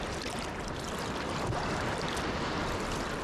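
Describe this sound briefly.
Sea kayak being paddled on a gently rippled sea.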